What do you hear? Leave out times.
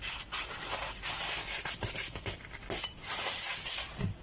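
Paper towel rustling and rubbing along a kitchen knife blade as it is wiped clean.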